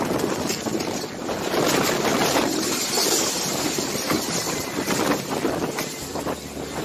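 Strong storm wind gusting, rising and falling in strength. Scattered knocks and clatter come from plastic chairs and debris being blown about.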